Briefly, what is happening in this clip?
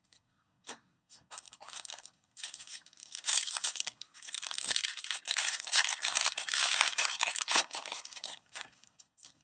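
A foil Yu-Gi-Oh! booster pack being torn open, its wrapper crinkling and crackling. A few light clicks come first.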